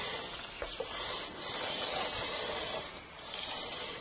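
Motorcycle drive chain running slowly over the rear sprocket as the wheel is turned by hand: a faint, soft hiss. There is a light click a little under a second in.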